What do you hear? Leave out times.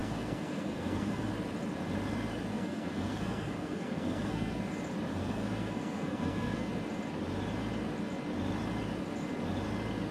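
Class 185 Siemens Desiro diesel multiple unit standing with its Cummins QSK19 diesel engines idling.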